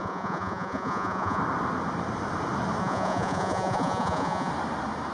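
Steady rushing background noise, swelling a little through the middle and easing off near the end, with no clear bird calls.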